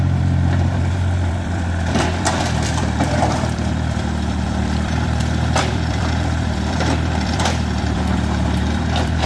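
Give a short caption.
Heavy land-clearing machine's diesel engine running steadily.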